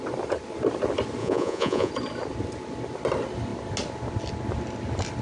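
Scattered clicks and knocks of the plastic base of an electric juicer being handled on a workbench, over a faint steady hum.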